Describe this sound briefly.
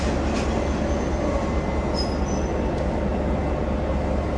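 Freight train rolling past, its steel wheels rumbling and clattering steadily on the rails.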